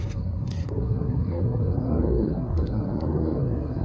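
Steady low rumble of a distant engine, with a faint steady hum.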